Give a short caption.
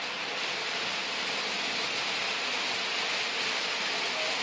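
O gauge model trains running on three-rail track: a steady whirring rumble from the locomotive motors and rolling wheels.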